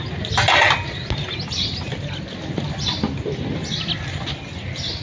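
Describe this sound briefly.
Domestic chickens, hens and a rooster, clucking and calling in short bursts while they peck at grain.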